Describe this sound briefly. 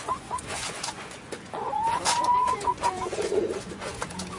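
Chickens clucking.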